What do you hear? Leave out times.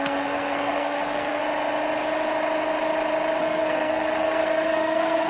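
A few clicks.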